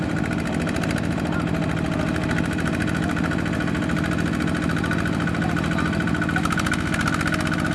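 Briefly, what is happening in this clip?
Two-wheel walking tractor's single-cylinder diesel engine running steadily, pulling a trailer loaded with rice sacks through deep mud.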